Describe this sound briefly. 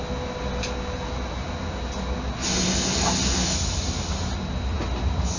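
Stadler FLIRT electric multiple unit running along the line, heard from inside the driver's cab: a steady low rumble.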